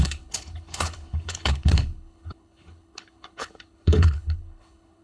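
Cordless drills and tools being handled on a workbench: irregular knocks and clatter, heaviest about one and a half seconds in and again about three and a half seconds in, with light ticks between.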